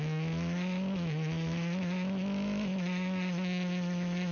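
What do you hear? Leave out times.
Ligier race car's Honda engine running.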